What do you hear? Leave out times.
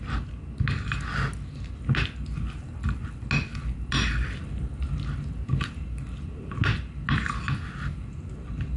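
Metal spoon stirring and scraping a gritty paste of crumbs and chocolate spread on a ceramic plate.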